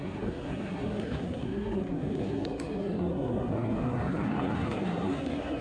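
Wind buffeting the microphone in a steady low rumble, with surf washing up the beach underneath.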